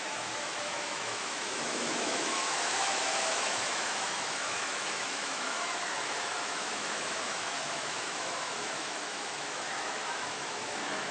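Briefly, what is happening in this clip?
A steady rushing hiss with faint, indistinct voices underneath.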